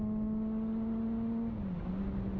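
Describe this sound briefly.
Sport bike's engine being ridden on the road.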